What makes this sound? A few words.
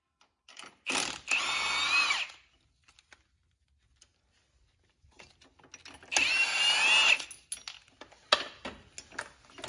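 power tool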